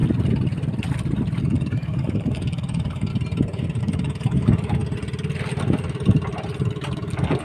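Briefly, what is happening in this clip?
Outrigger fishing boat's engine running at low speed.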